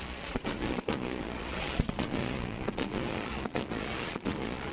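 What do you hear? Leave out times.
Many fireworks and firecrackers going off at once.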